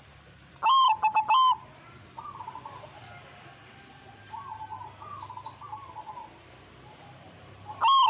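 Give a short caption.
Zebra doves (perkutut) cooing.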